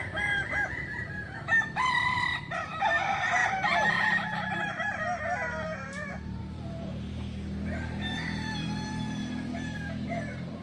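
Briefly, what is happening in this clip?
Several Kukuak Balenggek roosters crowing in turn and overlapping, each crow a long call broken into many stepped notes, the breed's tiered crow.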